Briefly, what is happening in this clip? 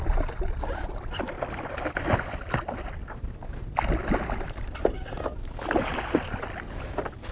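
Irregular splashing and sloshing of water as a hooked redfish thrashes at the surface beside a kayak, over a low wind rumble on the microphone.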